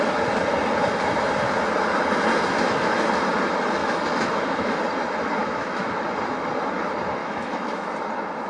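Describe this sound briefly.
Running noise of a train hauled by an SM42 diesel shunting locomotive as it pulls away down the line, a steady rumble and hiss that slowly fades.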